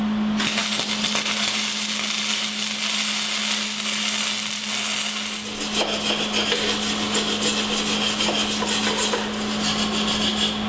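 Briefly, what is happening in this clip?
Hobart wire-feed (MIG) welder arc crackling and buzzing in long passes as steel patch plates are welded onto a mower deck, with a steady buzz running underneath.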